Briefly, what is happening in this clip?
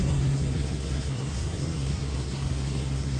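Helicopter in flight heard from inside the cabin: a loud, steady drone with a strong low hum.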